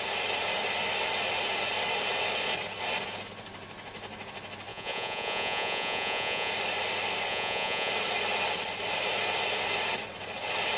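Hacker Hunter RP38A transistor radio's loudspeaker giving a steady rushing hiss from an oscillating IF stage, as the loose second IF transformer core is turned. The noise drops back a few times, most clearly for about a second and a half near the middle, before returning.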